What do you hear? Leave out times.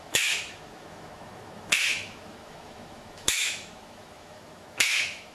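Cup-and-ball toy.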